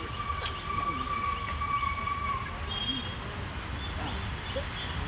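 Open-air playground ambience: faint distant voices over a low steady rumble, with one long, even whistle-like tone that fades out about two and a half seconds in and a few short higher chirps.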